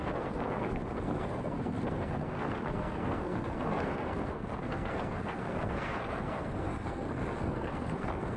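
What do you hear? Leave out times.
Steady wind rush on the microphone mixed with road and traffic noise from a moving vehicle driving through light city traffic.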